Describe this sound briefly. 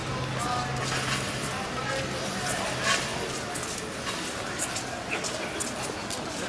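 Footsteps of a large crowd walking on stone paving: many overlapping clicking steps, with the indistinct chatter of many voices.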